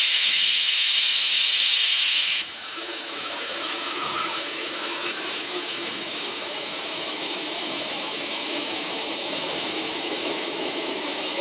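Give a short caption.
STM PremiumCut waterjet cutting through a grinding stone, a loud, steady high-pitched hiss of the jet spraying.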